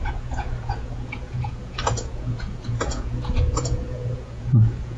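Scattered computer mouse clicks and keyboard key presses at a desk, spaced irregularly, over a steady low hum, with a brief low vocal sound near the end.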